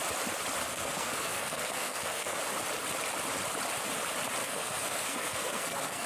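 Muddy water splashing and churning as several people lying in a shallow mud pit kick their feet, a steady rushing wash with many small splashes.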